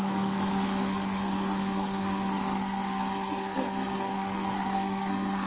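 Daihatsu Xenia Xi engine idling steadily under the open bonnet, with a constant low hum.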